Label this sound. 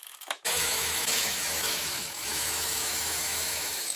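power drill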